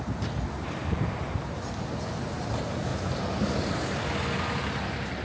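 City street traffic: engines and tyres of passing vehicles, a steady noise.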